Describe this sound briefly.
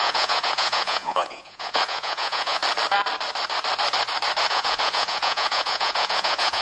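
Steady, rapidly chopped static hiss, like a radio sweeping between stations, in which phrases such as 'I'm coming for you', 'Money', 'You'll cry' and 'More' are claimed to be heard as spirit voices.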